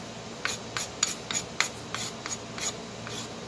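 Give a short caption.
A small metal spoon scraping thick, sticky corn-and-coconut pudding off a wooden spoon into a plastic tub: a run of light, irregular clicks and scrapes, over a steady low hum.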